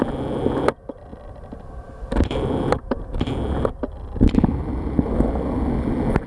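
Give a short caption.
Road traffic passing on the street, with low wind rumble on the microphone and frequent knocks and scrapes from a handheld camera being moved about.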